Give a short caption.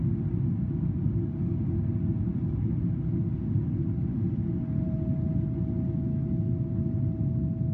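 Jet airliner cabin noise during the climb after takeoff: a steady low rumble of the engines and rushing air.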